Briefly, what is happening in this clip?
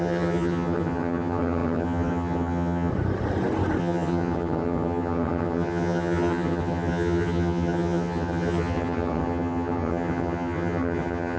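Motorcycle engine running at road speed with wind noise on the microphone.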